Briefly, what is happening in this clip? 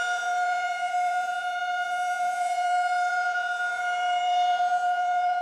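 Federal Signal 2001-SRN electromechanical outdoor warning siren sounding a steady alert tone at a constant pitch. Its horn rotates, so the sound swells and fades slowly as it turns.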